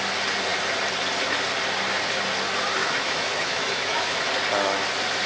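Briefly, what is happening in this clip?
Steady, even hiss of water running in a fish spa foot tank, with a faint low hum underneath.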